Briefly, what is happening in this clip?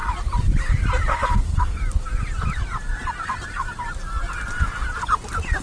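A flock of white and brown chickens calling continuously, with many short overlapping peeps and clucks.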